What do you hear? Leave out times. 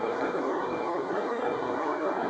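Raffia tape extrusion line and its factory machinery running: a steady mechanical drone of motors and drives, a loud even noise with several constant hum tones that does not change.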